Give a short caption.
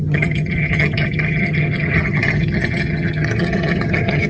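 Brake fluid trickling from an open rear-wheel bleeder valve through a clear hose into a plastic catch bottle, driven by a pressure brake bleeder that is purging air from the line. A steady low hum runs underneath.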